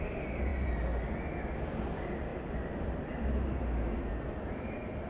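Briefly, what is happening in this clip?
Rear-mounted engine of a Sunbeam running with a steady, dense mechanical noise.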